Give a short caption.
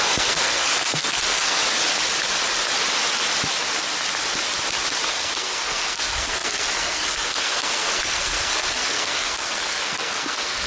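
Steady rain falling.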